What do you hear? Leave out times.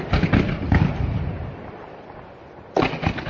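Fireworks display: shells launching and bursting in rapid clusters of sharp bangs, with short lulls between the volleys.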